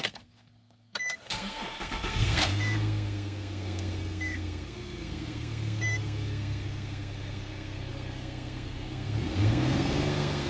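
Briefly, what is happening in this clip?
A 2006 Nissan Xterra's 4.0-liter V6 is started: a few clicks.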